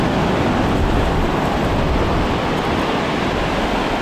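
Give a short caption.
Ocean surf breaking and washing up the beach, a steady rush of noise that swells and ebbs slowly.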